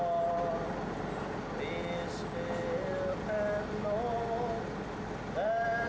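A voice singing in long held notes over a steady hum of street traffic.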